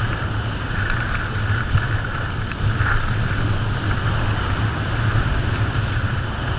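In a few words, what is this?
skiing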